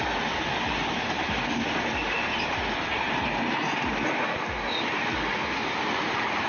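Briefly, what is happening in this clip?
Indian Railways passenger train with sleeper coaches passing close by along a station platform: a steady rushing rumble, with the wheels clattering over the rail joints.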